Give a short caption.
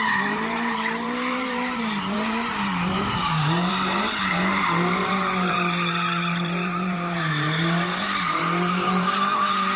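Cars drifting on asphalt, a BMW M5 and a Tofaş Murat 131: an engine revs up and down without a break, over a continuous squeal and skid of sliding tyres.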